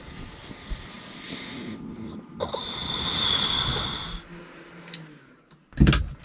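Bedding and a sleeping bag rustling as someone shifts and pulls the covers around in bed, with a longer hissing swish in the middle and a few loud knocks near the end.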